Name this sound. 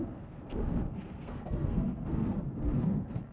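thunder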